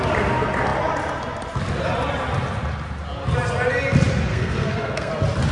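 Volleyball rally in a large gym: a few sharp slaps of hands and forearms striking the ball, with players' voices calling and chatting throughout.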